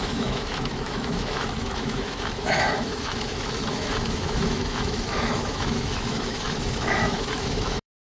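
Steady wind and road noise on a bicycle-mounted camera during a slow uphill ride, with three short, louder, sharp sounds about 2.5, 5.5 and 7 seconds in. The sound cuts off abruptly near the end.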